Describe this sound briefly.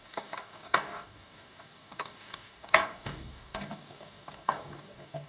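Handling noise from a plastic siphon tube and its metal end piece being worked into the bung hole of a wooden wine barrel: irregular clicks, knocks and rubbing.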